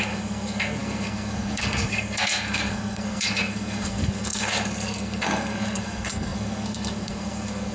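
Scattered metallic clinks and rattles of hooks and straps being fastened around a car's wheel for lifting, over a steady low hum.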